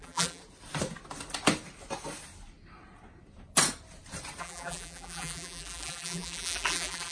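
Scissors snipping through packing tape and cardboard on a shipping box, with a loud snap about three and a half seconds in as the box comes open. Then the cardboard flaps and the bubble wrap inside rustle and crinkle steadily.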